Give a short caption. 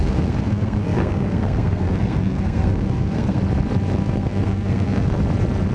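DJI Phantom quadcopter's motors and propellers running with a steady hum, picked up by the camera on the drone, with some wind noise on the microphone.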